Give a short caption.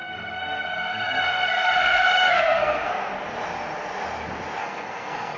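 Delhi–Meerut RRTS high-speed train passing.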